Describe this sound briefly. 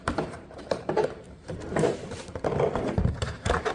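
A cardboard box being pried open by hand.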